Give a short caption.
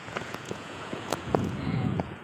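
Outdoor beach ambience: a steady wash of wind and surf noise, with distant voices and scattered sharp clicks at irregular moments.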